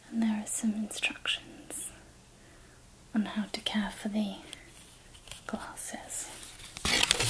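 Soft whispering in a few short phrases, with light paper handling clicks from a small printed leaflet being turned over. A louder rustle comes near the end.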